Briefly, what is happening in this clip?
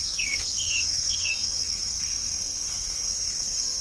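A steady, high-pitched insect chorus, with birds giving short, downward-slurred chirps now and then, in small groups of two or three.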